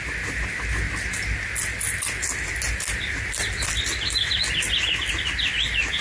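Guinea pig crunching dry pellets: faint, sharp crunching clicks through the middle. A run of faint high chirps follows in the second half.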